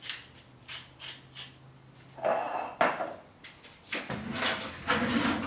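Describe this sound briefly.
Hand-twisted pepper mill grinding peppercorns over a salad: a quick run of small, even clicks.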